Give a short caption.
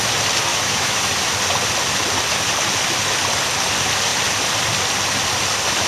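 Small winter-thaw waterfall: stream water pouring over a low rock ledge into a foamy pool, a steady, unbroken rush of water.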